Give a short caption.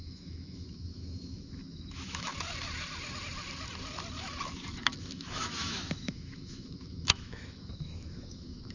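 Cast with a baitcasting rod and reel.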